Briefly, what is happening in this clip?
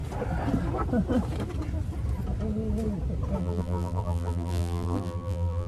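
Backyard hens clucking.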